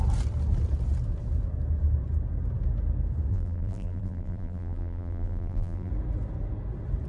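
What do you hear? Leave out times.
Mitsubishi Montero Sport's diesel engine pulling uphill under load, heard from inside the cabin as a steady low rumble mixed with tyre and road noise; a faint engine note slowly rises and falls as the revs change.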